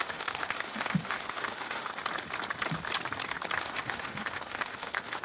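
Crowd applauding: many people clapping steadily in the open air.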